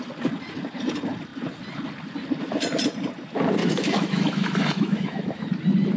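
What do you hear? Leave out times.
Water splashing and sloshing around an inflatable dinghy being handled by its rope in shallow water, with wind buffeting the microphone.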